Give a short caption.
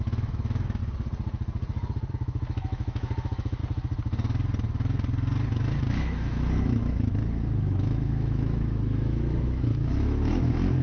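Honda Rancher 350 ES ATV's single-cylinder engine running at low speed while being ridden over snow and mud.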